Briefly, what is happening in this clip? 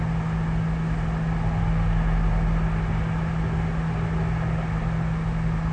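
Steady low hum over a constant rumble of distant city traffic.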